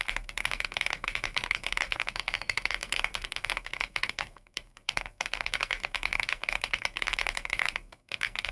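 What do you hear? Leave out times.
Continuous fast typing on an Epomaker V75 Plus gasket-mounted mechanical keyboard in its stock build, with factory-lubed switches, a PC plate and full foam, fitted with the stock Epomaker Roma keycaps. It runs as a dense stream of keystrokes.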